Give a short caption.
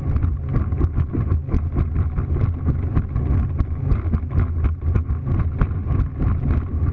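A motorboat running fast over choppy water: the steady low drone of its motor under rushing water, with frequent irregular knocks as the hull meets the chop.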